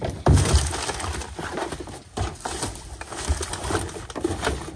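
Plastic trash bags rustling and crinkling as they are pushed into a plastic wheeled recycling cart, with a thump about half a second in as the lid is flipped open and smaller knocks after it.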